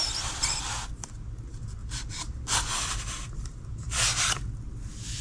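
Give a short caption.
Handling noise from unboxing a cardboard phone-case box: scattered sharp taps and clicks.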